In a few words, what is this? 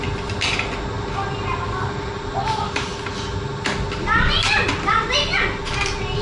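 children's voices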